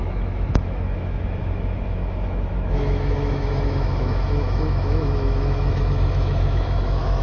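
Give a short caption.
A steady low rumble.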